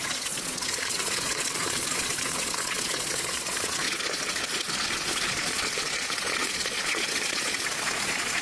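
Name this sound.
running water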